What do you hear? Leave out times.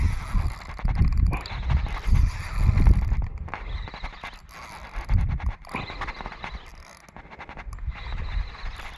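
Spinning reel being cranked steadily, its gears whirring as a hooked fish is reeled in, with gusts of wind thumping on the microphone.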